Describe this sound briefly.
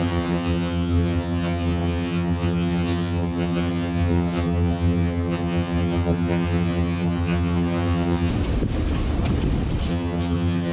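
GE D10E-250 diesel locomotive running under way, a steady rumble of engine and wheels on rail.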